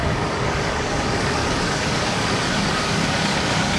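Steady rumble of vehicle engines at a level crossing with its barriers down, slowly getting a little louder.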